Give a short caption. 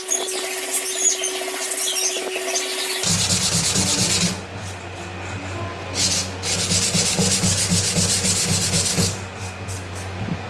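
Steel sword blade being hand-sanded with abrasive paper: quick back-and-forth rubbing strokes of the paper along the metal.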